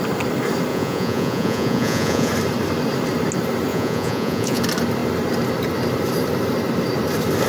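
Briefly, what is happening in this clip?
Steady road and engine noise of a moving car heard from inside the cabin.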